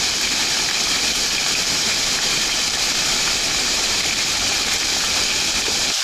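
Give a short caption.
Chicken pieces and sliced onions sizzling and frying in a wide black pan: a steady hiss whose tone shifts abruptly several times.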